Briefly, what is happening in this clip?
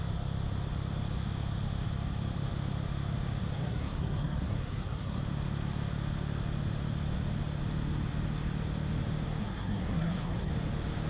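Motorbike engine running at a steady speed, heard from on the bike, with wind and road noise over it.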